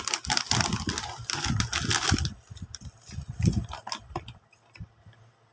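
Plastic snack bag crinkling as cheese puffs are shaken out and tumble onto a ceramic plate, a dense crackle with soft thumps for about three seconds, then a few scattered rustles as the bag is put aside.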